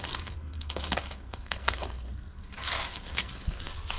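Footsteps crunching over rubble and debris: irregular sharp cracks and crackles, with a denser stretch of crunching about three seconds in and again near the end.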